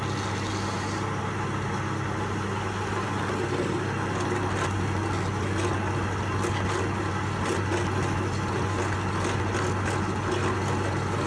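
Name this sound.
drill press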